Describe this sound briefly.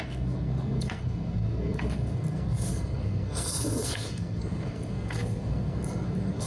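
Close-up eating sounds.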